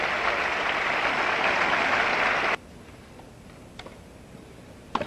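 Tennis crowd applauding for about three seconds, then cutting off abruptly. On the quieter court sound that follows there are a couple of sharp knocks, the loudest about a second before the end.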